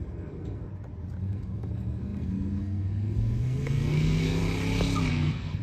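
A car engine accelerating, its note climbing and growing louder for about four seconds, then dropping away abruptly near the end.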